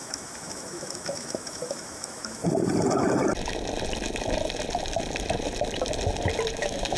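Underwater recording: faint scattered clicks, then a diver's exhaled bubbles gurgling for about a second. After an abrupt change, a dense crackle of clicks over a steady hiss.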